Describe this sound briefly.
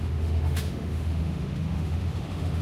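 Steady low drone of the Fast Cat M16 ferry's engines and machinery, heard inside the enclosed passenger cabin.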